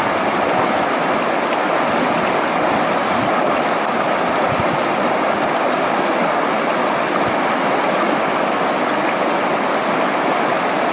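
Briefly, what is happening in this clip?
Shallow stream running fast over rocks in riffles: a steady rushing of water, with a few faint clicks.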